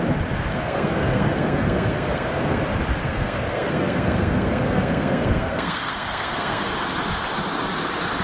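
Steady rushing of a flood-swollen river, with gusty wind on the microphone. About six seconds in it gives way to the brighter, even hiss of a small waterfall pouring down a rock face.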